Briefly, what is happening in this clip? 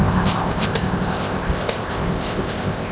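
Paintbrush stroking chalk paint onto bare sanded wood: a soft, scratchy brushing of repeated strokes. A steady low hum runs underneath.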